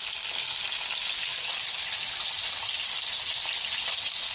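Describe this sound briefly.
Ginger strips sizzling steadily in hot oil in a wok.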